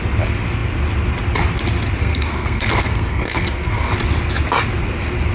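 A few short crackles and crinkles, the loudest about four and a half seconds in: a paper napkin being handled, then crisp tortilla chips picked from a foil tray and bitten.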